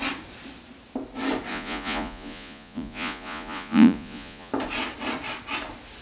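Chalk drawing on a blackboard: four runs of quick scratching strokes, each about a second long, with short pauses between them.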